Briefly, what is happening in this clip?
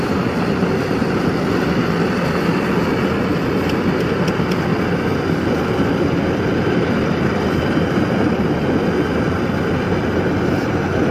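Yanmar 850 combine harvester running steadily as it cuts and threshes rice.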